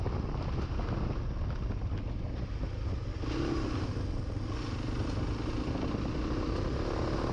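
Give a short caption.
Suzuki Djebel 250XC's single-cylinder four-stroke engine running under way, heard from on the bike. The pitch rises and falls with the throttle several times as the bike rides along a rough forest road.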